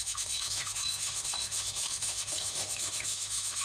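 Wire balloon whisk scraping round the bottom and sides of an enamelled pot while whisking cream: a rapid, continuous run of soft scratchy strokes.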